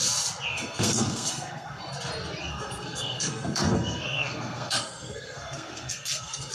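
Small steel cabinet door shut on a dressing table, with a sharp knock about a second in, then a few lighter knocks and clicks as the cabinet is handled. Birds chirp now and then in the background.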